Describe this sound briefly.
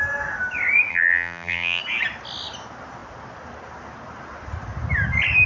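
Common blackbird singing: a phrase of low fluted whistles running into higher, squeaky twittering.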